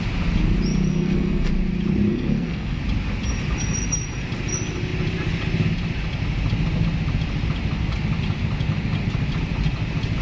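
Steady engine and road noise of a moving van, heard from inside its cab, growing a little louder near the end.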